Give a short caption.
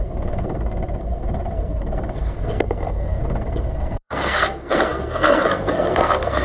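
Off-road vehicle engine running while driving a snowy track.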